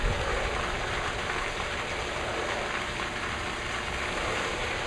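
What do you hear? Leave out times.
Steady hiss of a rain simulator's overhead spray nozzles running at a simulated rainfall of 11.5 inches per hour, water falling onto the wet test bed.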